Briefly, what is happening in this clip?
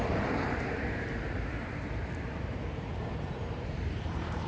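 Road traffic: a steady low rumble, with a string of vehicles passing one after another, each swelling and fading away.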